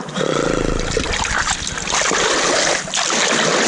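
Shallow seawater splashing and sloshing as hands rummage among kelp and rocks in a rock pool. It comes in two bouts, with a short break a little after three seconds in.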